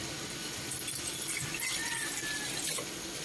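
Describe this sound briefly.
Ensabi mustard greens cooking in a wok in their own juices.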